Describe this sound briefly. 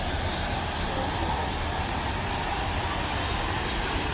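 Steady rushing of water cascading down the granite walls of a 9/11 Memorial reflecting pool, mixed with low city rumble.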